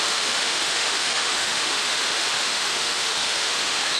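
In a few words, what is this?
outdoor ambience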